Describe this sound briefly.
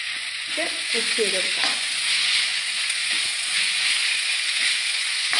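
Sliced onions sizzling in hot oil in a non-stick frying pan as they are stirred with a spoon, with a few light knocks of the spoon against the pan.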